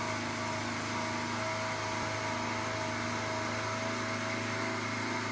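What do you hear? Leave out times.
Twin-supercharged 572 cubic-inch big-block Chevrolet V8 running loud and steady on an engine dyno during ECU mapping, held at an even speed, heard through the test cell's glass.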